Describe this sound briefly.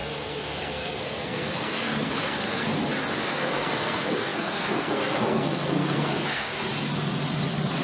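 Long-handled wash brush scrubbing back and forth over a foam-covered truck body panel, soft repeated wet swishes over a steady hiss.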